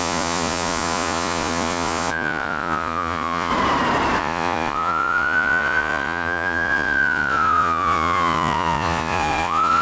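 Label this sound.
ambulance siren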